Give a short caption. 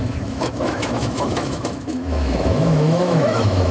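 Rally car engine heard onboard, revving up and dropping back again and again.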